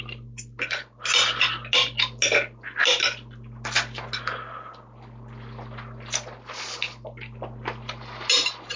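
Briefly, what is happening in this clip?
Knife and fork scraping and clinking against a china plate while cutting up a fried breakfast, in irregular bursts of sharp clicks and scrapes.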